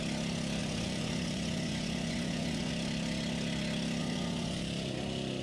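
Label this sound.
power tool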